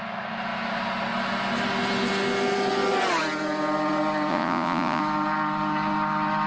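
Yamaha Apex snowmobile's four-cylinder four-stroke engine with an aftermarket Bender exhaust running flat out on a high-speed run. It grows louder as the sled approaches, then its pitch drops sharply as it passes, about halfway through.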